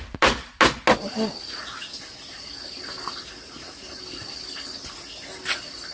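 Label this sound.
bamboo strikes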